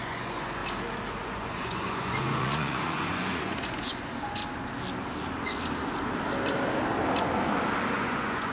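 Steady hum of distant road traffic, with short, high chirps from small birds scattered throughout.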